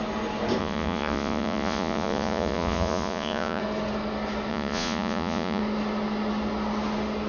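KONE elevator at its landing with the car doors open. A steady low hum runs throughout, with a few faint clicks, short high beeps and brief airy hisses.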